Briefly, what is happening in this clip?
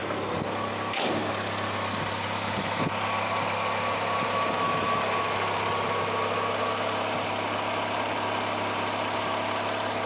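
Citroën HY van's engine idling steadily.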